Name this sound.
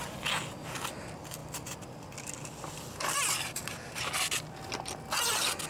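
fishing rod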